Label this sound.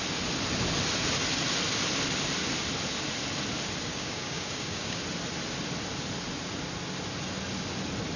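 wind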